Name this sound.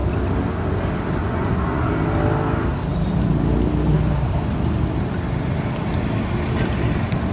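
nestling bird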